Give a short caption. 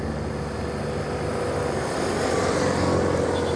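A column of motorcycles riding past, their engines running.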